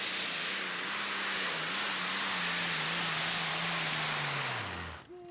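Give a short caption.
Popeye modified pulling tractor's Allison V12 aero engines running flat out under load during a pull.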